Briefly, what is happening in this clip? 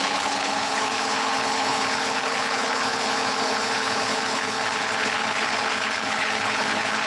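XK X380 quadcopter's motors and propellers whining steadily, heard from on board.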